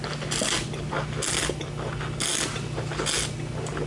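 Four short, airy mouth and breath noises about a second apart, made by a wine taster working a mouthful of white wine.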